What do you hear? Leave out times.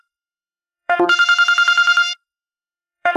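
A Samsung phone ringtone sounding as a trilling telephone-style ring.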